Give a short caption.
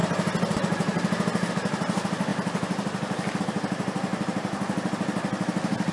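2005 Honda Forza Z scooter's 250 cc single-cylinder four-stroke engine idling steadily through an aftermarket muffler, with an even pulsing exhaust note.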